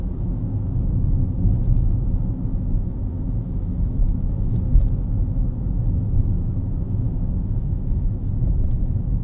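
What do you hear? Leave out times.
Steady low road and engine rumble inside a moving car's cabin, with small light rattles and ticks now and then.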